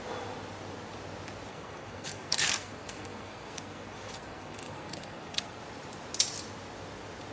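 Handling noises of rubbing tools and materials: a brief rasp about two and a half seconds in, a few light clicks, and a sharp click near the end, over a steady low hum.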